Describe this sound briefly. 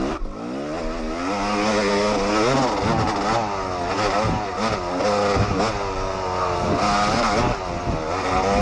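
Yamaha YZ250 two-stroke dirt bike engine revving up and down constantly under hard riding.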